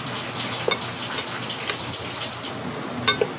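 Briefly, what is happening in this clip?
Cooked string beans and corned beef in sauce sliding and splashing from a metal pan into a ceramic bowl, over a steady hiss, with a few light clinks.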